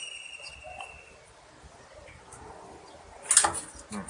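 Mostly near silence, broken about three and a half seconds in by a short scrape as a rubber A-section V-belt is worked by hand into the groove of a pulley.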